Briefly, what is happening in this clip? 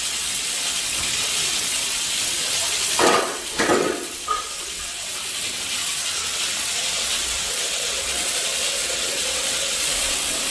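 Steady sizzling hiss of food frying in a pan.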